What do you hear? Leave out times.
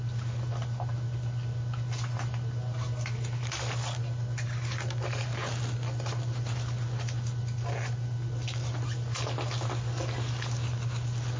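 Scattered crinkles, clicks and light knocks of cellophane-wrapped dog donuts being handled on a table, over a steady low hum.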